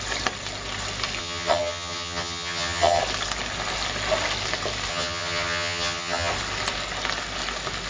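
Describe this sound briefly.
Pork chorizo frying in very hot pork lard in a metal pot, a steady sizzle full of small crackles.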